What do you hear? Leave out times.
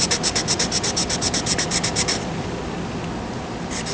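Prismacolor Premier Colorless Blender pencil scratching over layered colored-pencil wax on sketchbook paper in quick, even back-and-forth strokes, blending the yellow and blue together. The strokes stop briefly a few times.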